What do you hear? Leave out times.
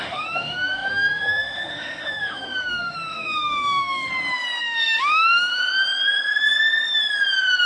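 Emergency vehicle siren.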